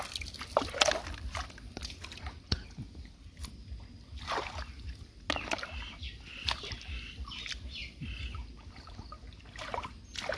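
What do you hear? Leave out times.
Hands sloshing and splashing in shallow, flowing muddy water while picking snails off the bottom, with irregular small splashes and knocks.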